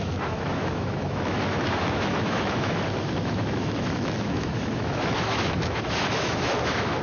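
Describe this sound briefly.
Steady engine hum and road noise from a moving vehicle in traffic, with wind buffeting the microphone.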